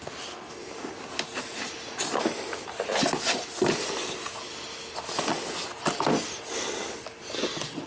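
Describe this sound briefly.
Cardboard packaging being handled and opened: a pocket knife slitting the seal on a small rigid box.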